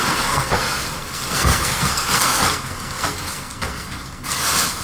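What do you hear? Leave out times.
Hockey card packs and cards being handled on a counter: soft rustling and sliding with a few light clicks.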